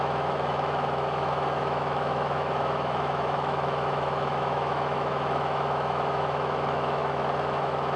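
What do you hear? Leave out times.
Single-engine propeller aircraft's engine and propeller droning in level cruise flight, a steady even hum that holds the same pitch throughout.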